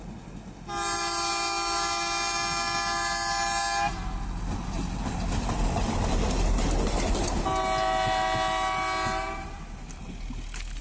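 Rail maintenance vehicle passing on the track, sounding its horn twice: a steady blast of about three seconds, then the noise of its engine and wheels on the rails growing loudest as it goes by, and a second blast of about two seconds.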